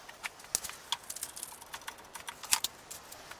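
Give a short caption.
One-handed quick-release bar clamps being set and squeezed tight on glued boards: a run of sharp, irregular clicks and clatters as the triggers ratchet and the clamps knock against the wood and each other.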